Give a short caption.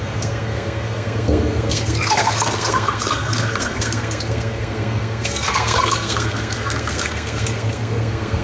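Thick milk sharbat poured from a glass jug into two drinking glasses, one after the other: splashing with a pitch that rises as each glass fills.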